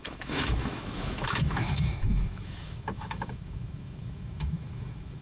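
Car keys jangling and clicking as the key goes into the ignition and is turned to the on position, with the engine not yet cranked. A faint steady hum follows.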